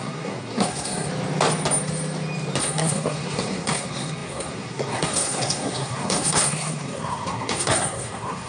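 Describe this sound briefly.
Boxing gloves punching a hanging heavy bag.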